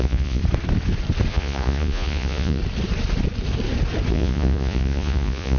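Loud wind buffeting on the microphone of a camera riding on a moving bike, a dense uneven low rumble with no clear engine note.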